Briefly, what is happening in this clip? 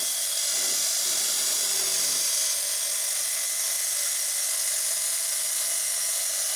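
Abrasive cut-off saw cutting through steel stock.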